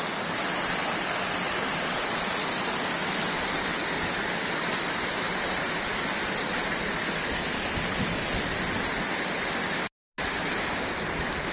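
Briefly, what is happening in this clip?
Small mountain waterfall falling onto rocks.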